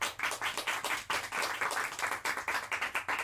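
Audience applauding with individual claps distinct. It breaks out suddenly and thins out near the end.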